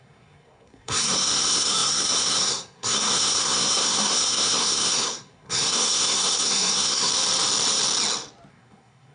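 Electric mini food chopper running in three bursts of about two seconds each with short breaks between, its motor whining steadily as it minces chicken breast and egg in a glass bowl.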